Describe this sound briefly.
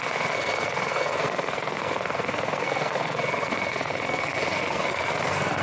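CH-53E Super Stallion heavy-lift helicopter running close by, its rotors turning: a steady, loud rush of rotor and three-turbine engine noise with a high whine.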